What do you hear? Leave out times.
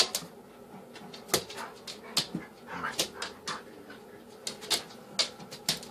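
A Jack Russell–Shih Tzu mix puppy and a Golden Retriever–Husky mix dog play-fighting: short yips and dog noises over quick scuffling and clicks on a wooden floor.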